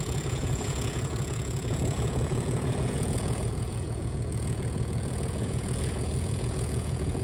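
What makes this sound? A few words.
diesel locomotive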